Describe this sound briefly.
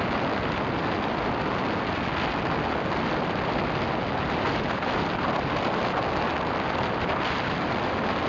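Steady, loud rush of wind buffeting the microphone on a moving motorcycle, with road and engine noise blended in.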